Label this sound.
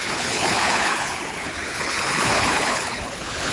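waves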